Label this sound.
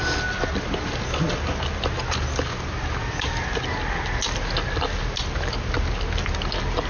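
rooster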